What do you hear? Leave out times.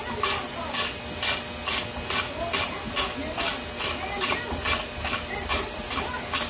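Hand tools clinking and knocking on metal.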